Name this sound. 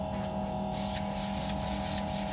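wiping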